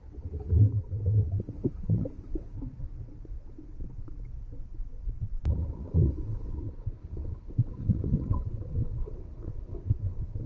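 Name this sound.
diver bubbles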